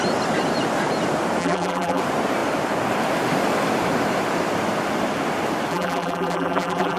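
Small, clean ankle-to-shin-high surf breaking and washing up the beach, a steady, even rush of water.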